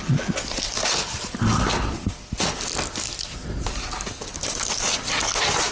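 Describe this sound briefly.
A cardboard shipping box being opened by hand: tape pulled off and flaps folded back, with irregular crinkling, scraping and rustling of cardboard and a few knocks.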